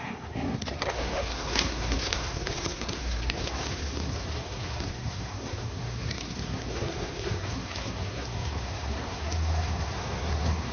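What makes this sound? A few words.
watering can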